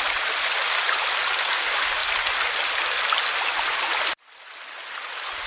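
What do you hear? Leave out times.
Stream water running and splashing steadily over a small cascade into a pool.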